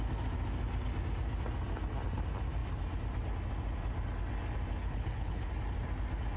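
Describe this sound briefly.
A 2020 Freightliner Cascadia's diesel engine running steadily, heard from inside the cab as an even, unbroken low rumble.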